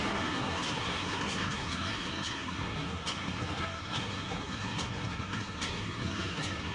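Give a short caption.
HO scale model trains running on the layout's track, a steady running rush with rapid clicking of the wheels over the rail joints.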